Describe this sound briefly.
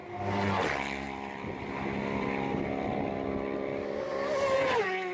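Racing motorcycles passing at full speed.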